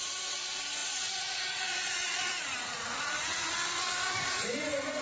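Radio-controlled race cars' small engines running at high revs, their pitch rising and falling as they accelerate and slow. Several engine notes overlap, and a lower one joins about four and a half seconds in.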